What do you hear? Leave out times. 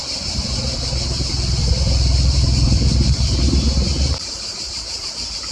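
Steady high-pitched buzzing of summer insects.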